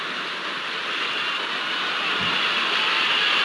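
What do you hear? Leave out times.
A steady hiss-like noise with no tune or words, slowly growing louder.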